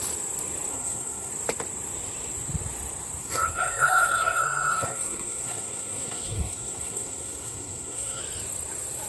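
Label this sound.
rooster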